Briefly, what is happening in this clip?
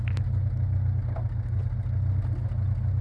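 An engine idling: a steady, even low rumble, with a couple of faint clicks over it.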